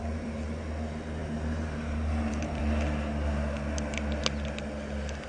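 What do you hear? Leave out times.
An engine running steadily at idle, a low hum made of several steady tones.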